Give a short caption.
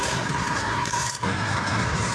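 Steady factory-hall machinery noise with a constant high-pitched whine.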